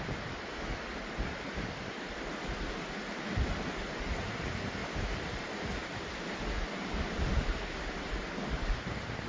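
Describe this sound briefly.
Wind blowing on the microphone: a steady rushing with irregular, gusty low buffeting.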